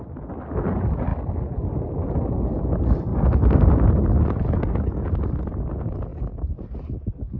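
Wind buffeting the microphone in gusts: a rough, low rumbling noise that swells to its loudest about halfway through and eases off toward the end.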